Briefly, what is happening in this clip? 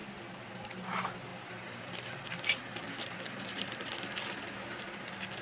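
Thin clear plastic wrapping rustling and crinkling as it is handled on a packaged item, with scattered small clicks and taps.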